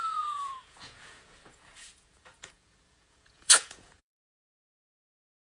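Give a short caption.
A person whistling one long note that jumps up.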